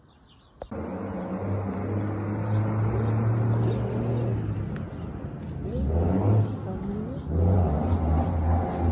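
Chevrolet Silverado pickup's engine starting abruptly with a click about half a second in, then running with a loud, deep exhaust rumble that dips and swells a few times.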